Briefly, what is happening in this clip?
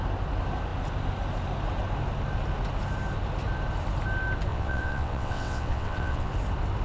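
Steady low rumble of idling vehicle engines and road traffic.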